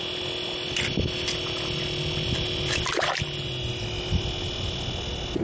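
A largemouth bass splashing in the water of an ice-fishing hole as it is let go. A few small splashes come about a second in, then a short, louder splash about three seconds in.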